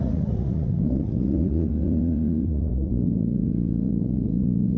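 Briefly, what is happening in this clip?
Polaris Sportsman XP 1000 ATV's twin-cylinder engine, heard from the rider's seat while riding.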